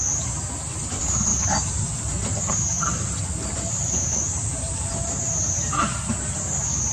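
A high-pitched insect chorus droning steadily, swelling and fading about every second and a half, with a few faint short chirps over a low rumble.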